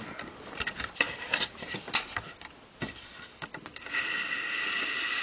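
Fingers pressing and tapping on an iPhone 5s and an iPhone 8 lying on a wooden table: scattered light clicks, taps and rubs. From about three and a half seconds in, a steady hiss with a faint high whine comes in under them.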